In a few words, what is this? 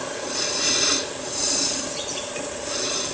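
ambient noise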